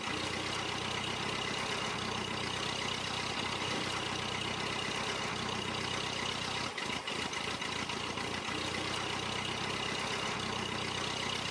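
Small motor of a miniature toy tractor running steadily as it drives along pulling a loaded trolley, with a thin steady whine over an even running noise.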